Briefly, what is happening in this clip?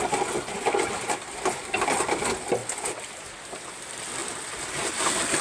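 Hand-cranked coffee pulper churning fresh coffee cherries: a continuous rattling and grinding as the cherries are pulped and the crank wheel turns.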